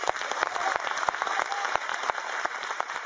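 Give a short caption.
Audience applause.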